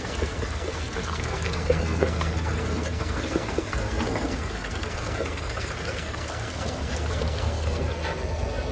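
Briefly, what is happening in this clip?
Small stream of water running out of a cave and splashing down over rocks in a little cascade, a steady splashing flow.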